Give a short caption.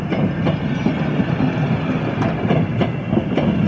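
PKP Intercity passenger coaches rolling past with a steady low rumble, their wheels clicking over the rail joints.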